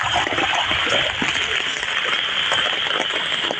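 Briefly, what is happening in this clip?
Heavy rain pouring steadily, mixed with muddy floodwater rushing through a waterlogged paddy field: a dense, even hiss of water with no let-up.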